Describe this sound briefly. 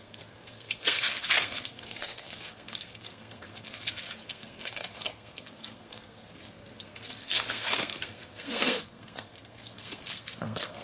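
Trading-card pack wrappers being torn open and crinkled by hand.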